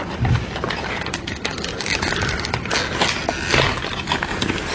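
Thin cardboard packaging being handled and unfolded, with crinkling and many scattered sharp clicks and taps, one louder click nearly four seconds in.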